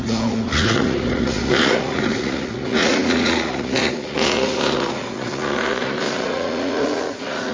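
2000 Chevrolet Camaro SLP SS's 5.7-litre LS V8, breathing through headers and a full aftermarket exhaust, goes from a steady idle to revving about a second in. The pitch then climbs and falls again and again as the car accelerates away.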